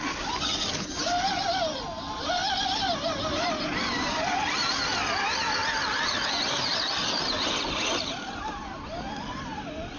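Electric motor and gearbox of a scale RC crawler truck whining, the pitch rising and falling with the throttle as it crawls over rough ground. It fades near the end.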